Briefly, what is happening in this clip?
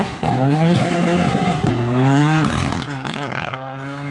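Renault Clio rally car's engine revving hard under acceleration.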